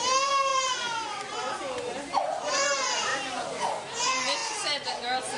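Young children's high-pitched voices: drawn-out calls and whines, several in a row, amid people talking.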